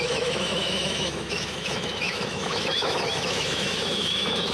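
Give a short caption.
Electric motors of radio-controlled monster trucks whining as they rev up and down, with tyres scrabbling on dirt and a few sharp knocks from the trucks hitting ramps and ground.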